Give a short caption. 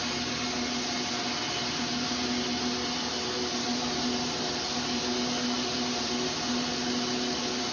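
Circular knitting machine running at speed: a steady mechanical hum with a few fixed low tones under a strong, even high hiss.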